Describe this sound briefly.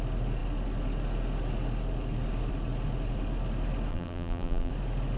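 Tractor engine running steadily, heard from inside the closed cab, as it powers a round baler through its wrap cycle.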